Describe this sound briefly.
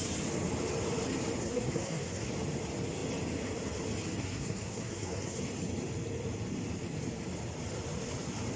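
Diesel locomotive hauling a passenger train into the station along the platform.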